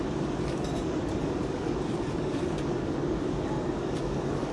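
Steady cabin noise of an Airbus A320neo in flight, the engines and the airflow past the fuselage heard from a window seat, with a few faint clicks.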